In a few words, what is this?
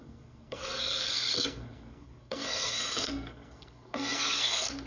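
draw knife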